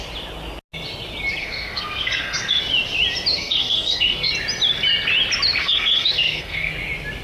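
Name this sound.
bird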